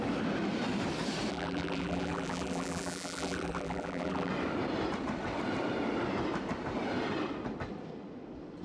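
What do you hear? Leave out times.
Passenger coaches of a steam-hauled train rolling past at close range, their wheels clattering over the rail joints.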